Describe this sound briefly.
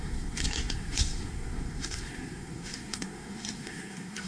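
Footsteps crunching and crackling through dry leaf litter and twigs on a forest floor, in an irregular run of sharp crackles.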